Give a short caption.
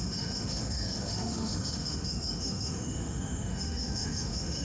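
An insect calling at night, cricket-like.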